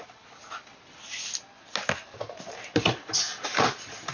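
Cardboard packaging being handled: a short scraping slide, then several sharp taps and knocks as the inner cardboard insert is worked loose from the box.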